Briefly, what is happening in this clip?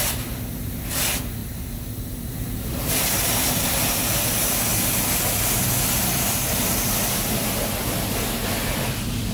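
High-pressure water jets of a Wash World Razor touchless car wash spraying a van, heard from inside the van: a steady hiss over a low rumble.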